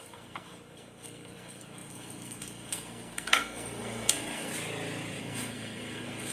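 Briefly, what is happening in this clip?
Handling noises from a cardboard box being worked open, with a few sharp knocks and clicks as objects are set down on a wooden table, over a steady low hum.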